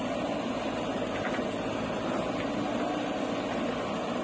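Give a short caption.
JCB 3DX backhoe loader's diesel engine running steadily under hydraulic load while the backhoe digs and loads soil.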